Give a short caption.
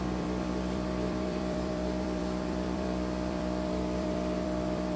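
Homemade cotton candy machine running: its motor spins the heated brass-and-Teflon sugar head with a steady hum while floss is being spun.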